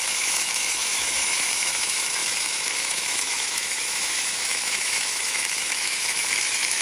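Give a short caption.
Black pepper sauce and steak sizzling on a hot cast iron sizzling plate, a steady hiss of bubbling sauce.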